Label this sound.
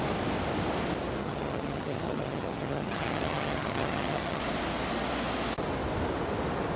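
wind and surf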